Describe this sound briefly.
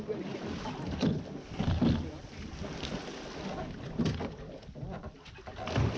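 Water splashing and churning against an aluminium boat's bow.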